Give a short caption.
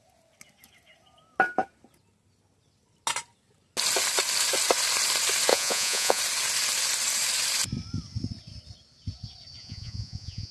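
A few sharp knocks.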